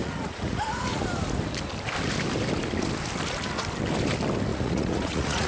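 Sea surf washing around in shallow water with wind buffeting the microphone; near the end, splashing as someone plunges into the water.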